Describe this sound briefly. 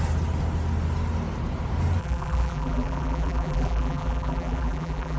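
Classic Chevrolet Corvette V8 rumbling while driving, heard from inside the cabin.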